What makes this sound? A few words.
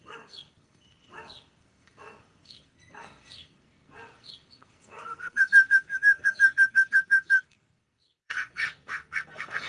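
whistle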